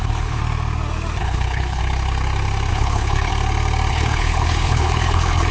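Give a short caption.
Tractor diesel engine running steadily.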